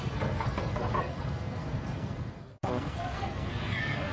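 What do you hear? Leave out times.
Busy street-market ambience: a steady low rumble of motorbike traffic under people talking nearby.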